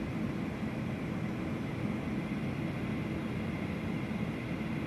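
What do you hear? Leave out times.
Steady cabin noise of a Boeing 737's jet engines and rushing airflow, heard from a window seat on descent, an even low drone with a faint hum on top.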